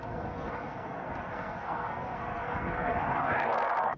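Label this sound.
jet aircraft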